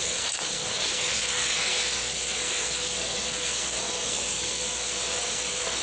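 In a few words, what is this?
background noise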